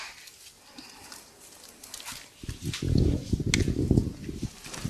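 Handheld microphone handling noise: a run of loud, irregular low thumps and rumbles about halfway through as the microphone is passed to the next speaker.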